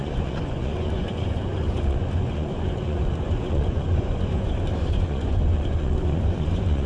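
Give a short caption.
Wind buffeting the microphone: a steady low rumble that rises and falls.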